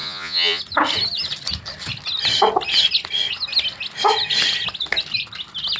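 A brood of baby chicks peeping constantly in quick, high calls, while the mother hen among them gives four short, louder clucks at intervals of a second and a half or so.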